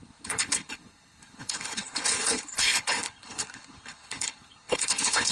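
Hinge lock joints of an aluminium articulated ladder clicking and knocking as a section is pivoted open through its preset lock positions. The clicks come irregularly, the loudest knock about two and a half seconds in and a quick cluster near the end.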